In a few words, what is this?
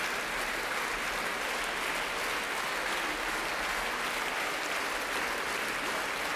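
applause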